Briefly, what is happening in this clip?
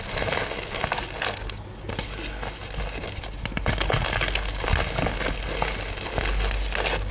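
Crumbly clumps of powdery iron oxide pigment being crushed: dense crackling and crunching with sharper snaps.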